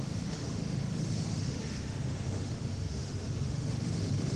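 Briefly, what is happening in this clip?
A motor running steadily, a low drone with an even hum that doesn't change.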